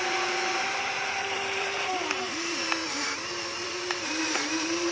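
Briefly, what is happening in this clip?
Electric motors of a Huina radio-controlled toy excavator whining as the boom, arm and bucket move, over a steady hiss. The pitch steps up and down and dips briefly each time a motion starts or stops.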